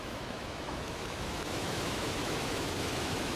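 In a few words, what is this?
wind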